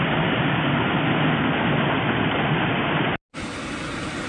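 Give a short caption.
Steady rushing of an artificial wall waterfall pouring into a pond.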